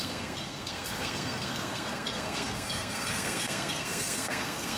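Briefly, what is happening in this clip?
Double-stack intermodal well cars rolling past, a steady rumble of steel wheels on rail with a few sharp clicks.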